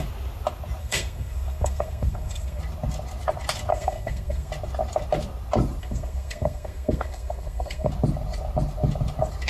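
Dry-erase marker writing on a whiteboard: faint, short squeaky strokes and light taps as letters are drawn.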